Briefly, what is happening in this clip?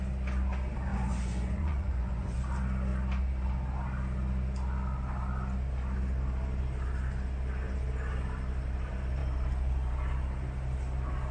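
Motorboat's inboard engine running at a steady speed, heard on board as a constant low drone.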